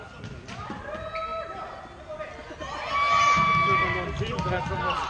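Floorball game sounds in an echoing sports hall: players calling out to each other, with sharp clacks of sticks and the plastic ball and running feet on the court floor. The loudest sound is a held high call near the middle.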